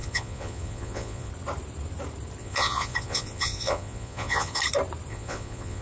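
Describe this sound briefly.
A metal spoon clinking and scraping against a glass bowl of wet chalk paste, with close, wet mouth sounds of the paste being eaten. The sounds are irregular, sharp and separate.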